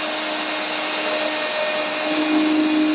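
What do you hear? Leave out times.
Bosch compact router running at high speed as the CNC spindle, its bit cutting a square outline into plywood, with a shop vacuum drawing dust at the bit. The noise holds steady.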